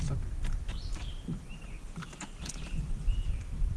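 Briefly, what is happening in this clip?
Wind rumbling on the microphone with scattered clicks and knocks of handling.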